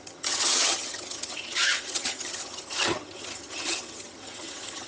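Plastic bag rustling and crinkling in several short bursts as it is handled, the loudest about a second in.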